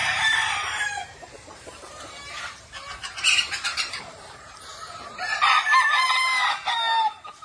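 Gamefowl roosters crowing: one crow right at the start, a shorter one around the middle, and a longer crow of about two seconds near the end.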